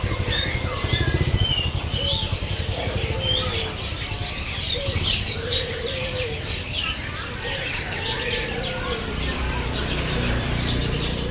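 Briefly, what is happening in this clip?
Many caged songbirds chirping and twittering together at a bird market.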